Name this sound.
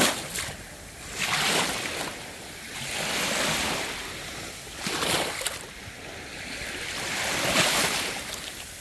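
waves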